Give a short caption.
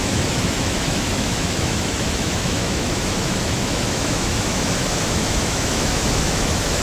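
Large waterfall in heavy winter flow: a steady, loud rush of falling water.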